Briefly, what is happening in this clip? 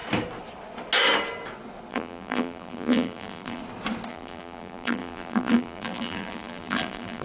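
Scattered knocks and clicks of a Telwin CleanTech 200 weld-cleaning unit being handled on a slatted steel workbench and its cable connectors being plugged into its front sockets.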